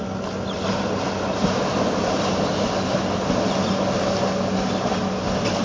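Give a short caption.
Paddle steamer getting under way.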